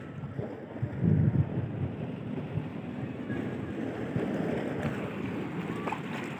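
Seawater washing and swirling over a rocky shore and through shallow rock pools, with wind buffeting the microphone about a second in. The wash grows louder in the second half as a wave foams in over the rocks.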